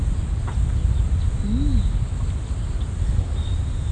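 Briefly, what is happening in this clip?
Outdoor ambience.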